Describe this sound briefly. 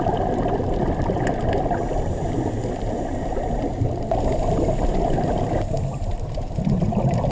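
Underwater sound picked up by a GoPro Hero3 camera.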